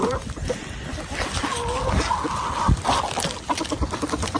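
Chickens clucking and giving drawn-out, wavering calls, with one dull thump about two and a half seconds in.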